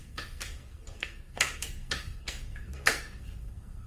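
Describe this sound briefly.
Seneca Dragonfly Mk2 multi-pump pneumatic air rifle being pumped up, its pump lever and action giving a string of irregular sharp clicks and clacks.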